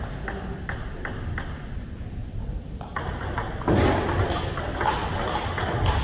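Celluloid-type table tennis ball bounced on the table several times at an even pace, about two or three a second, before a serve; after a short pause come the clicks of a rally, ball striking bats and table, with a louder stretch from about four seconds in.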